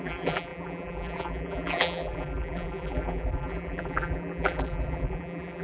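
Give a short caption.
Hard plastic parts of a Luvlap Comfy baby walker's frame and wheel housings clicking and knocking as they are handled and fitted together by hand, in irregular clatters.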